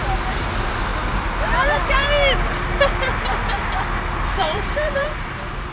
BINAURAL RECORDING (have to listen with headphones!!)
plane landing, just above your head
Gatwick, West Sussex, UK, August 2013